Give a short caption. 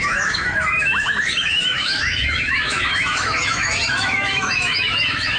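Many caged white-rumped shamas (murai batu) singing at once in a contest, a loud, dense, overlapping mix of rapid whistles and chirps.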